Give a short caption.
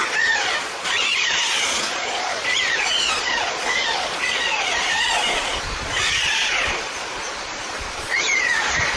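White stork chicks calling: a continuous chatter of high, squeaky chirps, many short notes rising and falling and overlapping.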